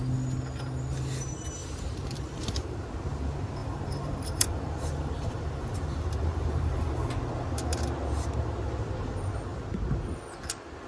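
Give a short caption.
Scattered metal clinks and clicks of a hand wrench and loose bolts and washers on a pickup's front sway bar end link.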